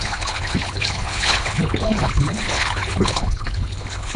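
Water lapping and trickling along the hull of a wooden fishing boat at sea, over a low steady hum, with a faint voice about two seconds in.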